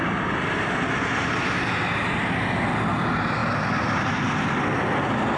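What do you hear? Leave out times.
Cessna 560 Citation business jet's twin turbofan engines at takeoff power, a steady loud roar through the takeoff roll and climb-out.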